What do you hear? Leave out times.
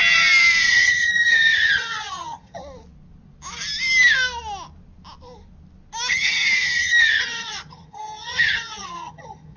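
A baby crying.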